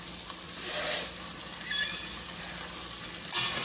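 Ground beef sizzling steadily in a steel pot on the stove. One sharp knock near the end as the stirring utensil strikes the pot.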